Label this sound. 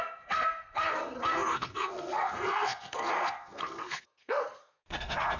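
dog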